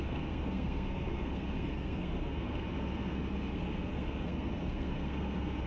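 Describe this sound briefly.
A car's engine and tyre noise, heard from inside the cabin as it drives on a snowy road, a steady low drone.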